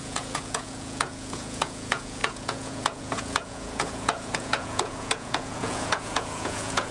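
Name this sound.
griddle scraper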